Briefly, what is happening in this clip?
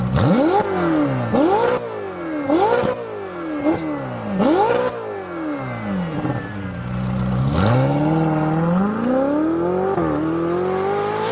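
Ferrari 488 GTB's twin-turbo 3.9-litre V8 through an FI aftermarket exhaust: a steady idle.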